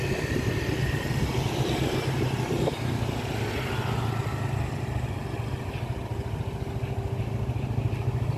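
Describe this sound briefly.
Motorcycle engine running steadily while riding, heard from the bike itself, with a heavy low rumble.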